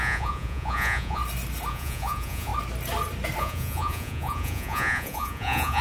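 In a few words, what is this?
rooster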